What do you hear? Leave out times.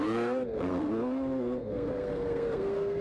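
Gas Gas 250 dirt bike engine running under way.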